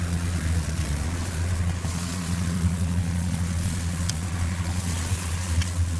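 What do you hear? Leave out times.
Bacon-wrapped sausages, hot dogs and steak sizzling on a grill, with many small crackles and pops, over a steady low rumble like wind on the microphone.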